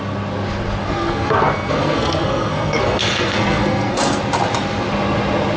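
A few short clinks and knocks of glass jars, bowls and utensils being handled on a kitchen counter while food is prepared, the loudest coming in a cluster past the middle. A steady low hum runs underneath.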